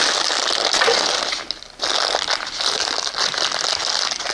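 Clear plastic packaging crinkling and rustling as small tripod feet are unwrapped by hand, with a louder rustle about a second in.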